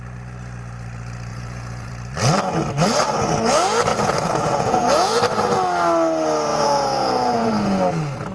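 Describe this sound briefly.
Ferrari 488 GTB's twin-turbo V8 through a Novitec aftermarket exhaust, revving and accelerating hard, its pitch climbing and dropping back at each upshift.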